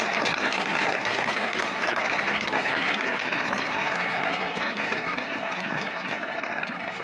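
Large stadium crowd applauding, a dense mass of handclaps that slowly dies down.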